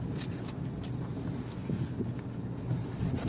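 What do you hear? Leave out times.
Toyota Hilux pickup driving, heard from inside the cab: a steady low rumble of engine and road, with a few short knocks and rattles scattered through it.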